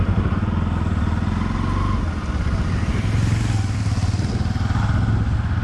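Motorcycle engine running at low revs with a steady low throb, as the bike rolls slowly.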